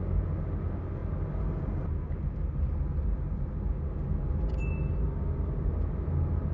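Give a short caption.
A car driving steadily along a road: an even low rumble of engine and tyres, with faint tones that drift slowly in pitch.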